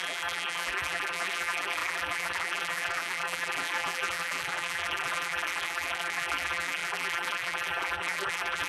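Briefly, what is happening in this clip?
Studio audience applauding steadily and at length.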